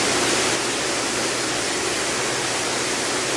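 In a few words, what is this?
hiss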